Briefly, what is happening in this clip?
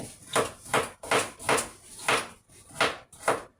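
Knife chopping food on a cutting board.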